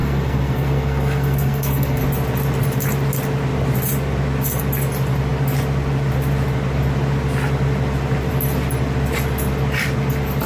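A miniature pinscher and a cat play-fighting on a fabric couch: scattered short scuffles and clicks with brief dog noises, the sharpest about nine and a half seconds in, over a steady low hum.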